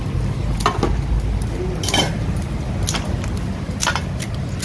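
Kitchen utensils and dishes clinking, about five short sharp clinks spread over a few seconds, over a steady low rumble.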